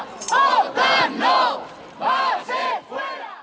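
Protesters chanting a slogan in unison: short, loud shouted syllables, about two a second, in groups with a brief pause between them.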